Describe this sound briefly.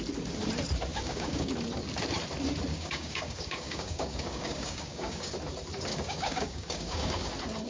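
Domestic pigeons cooing in their loft: a continuous low warbling coo with scattered short clicks.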